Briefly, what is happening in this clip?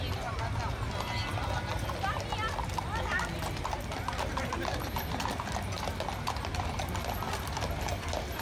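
Horseshoes clip-clopping on the paved street as draught horses pull decorated carts past, a quick irregular run of hoof strikes, over the chatter of a crowd.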